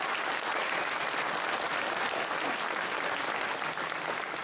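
Audience clapping after a performance, the applause slowly dying away.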